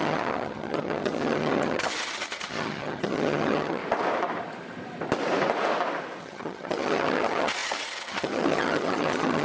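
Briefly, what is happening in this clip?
Consumer firework cakes firing a continuous volley of aerial shells: rapid, loud bangs with crackling bursts overhead, without a pause.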